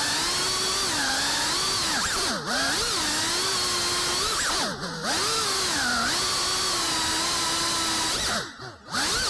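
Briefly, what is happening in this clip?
Electric motors and propellers of an FPV quadcopter in flight, a loud whine whose pitch rises and falls with the throttle.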